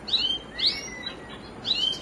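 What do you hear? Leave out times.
Caged finch singing.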